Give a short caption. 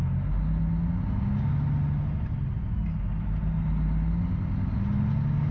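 Semi truck's diesel engine heard from inside the cab, pulling a heavy load away and shifting up through the gears.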